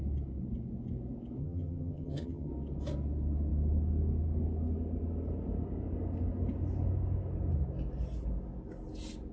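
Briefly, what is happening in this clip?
Cabin noise in a moving car.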